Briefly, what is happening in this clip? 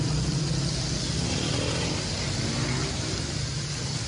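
Chicken pieces sizzling in oil and juices on a hot flat iron tawa, over a steady low rumble.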